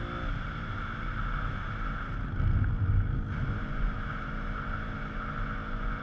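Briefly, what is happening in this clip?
Small motorcycle engine under way.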